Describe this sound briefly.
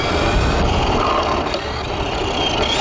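Team Associated SC10 brushless RC short-course truck heard from on board: the electric motor and drivetrain whine, rising in pitch again and again as the throttle is pulsed, over a steady rumble of tyres and wind on the pavement.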